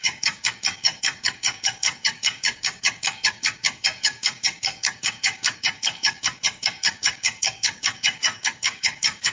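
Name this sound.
ticking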